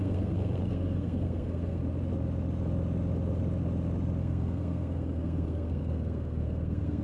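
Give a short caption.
2019 Triumph Street Scrambler's 900 cc parallel-twin exhaust running steadily at low revs under way.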